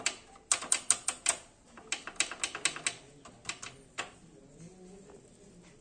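Gear shift pedal and linkage rod of a TVS Apache 160 BS6 being worked by hand, giving quick clusters of sharp metal clicks and rattles. The clicking stops a little over three and a half seconds in.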